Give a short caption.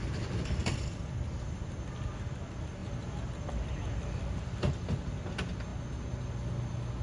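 Fire engine's diesel engine running steadily at the scene, a low rumble while its pump supplies the hose lines.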